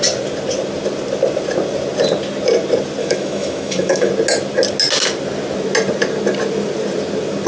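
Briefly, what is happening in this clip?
Irregular metal clinks and clanks as the steel lever, linkage and pivot bolt of a homemade reloading press are handled and unscrewed with a screwdriver, over a steady background hum.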